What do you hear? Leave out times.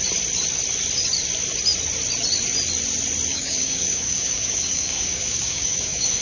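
Steady high-pitched chorus of insects over a faint low background rumble.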